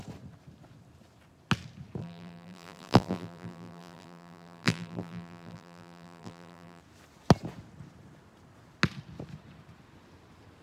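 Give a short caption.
A football being kicked over and over on artificial turf.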